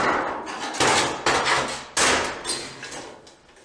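Thin painted sheet-steel panels of a standing-seam roofing mock-up being handled, giving several loud metallic bangs and rattles, each fading quickly, the last about two seconds in.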